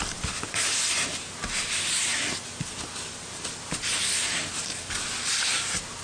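Palms rubbing and pressing two glued veg-tan leather panels together on a work table: faint, intermittent rubbing strokes with a few light taps.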